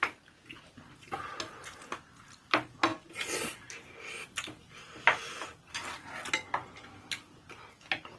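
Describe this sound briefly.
Spoons clicking and scraping against ceramic bowls as two people eat curry rice, in irregular clusters of short taps.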